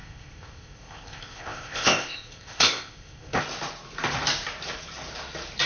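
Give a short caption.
Rummaging for a cutting tool: a string of separate clinks and knocks as hand tools and metal objects are moved about.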